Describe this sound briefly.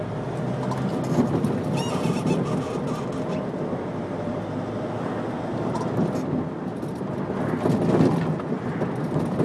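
Car driving slowly through city traffic: steady engine and road noise.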